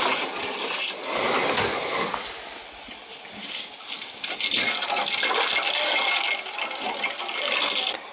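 Liquid rushing through the hydronic boiler's hose and valve, an uneven hiss of flow that stops abruptly near the end.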